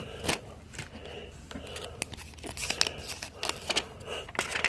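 Trading cards in hard plastic top-loaders and sleeves being handled and shuffled: scattered light plastic clicks and brief rustles.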